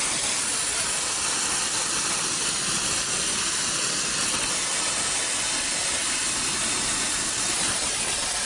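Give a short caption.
Gas brazing torch flame hissing steadily while heating a steel joint up to temperature for silver soldering.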